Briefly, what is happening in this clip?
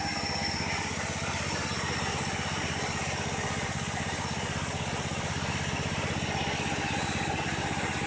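Powerland 420cc single-cylinder gas engine of a homemade chainsaw mill running on its first run, belt-driving the chainsaw bar.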